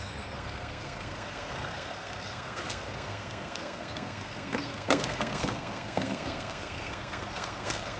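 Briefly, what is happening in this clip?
Natural-gas front-loader garbage truck driving past.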